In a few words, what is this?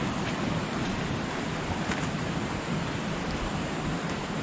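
stream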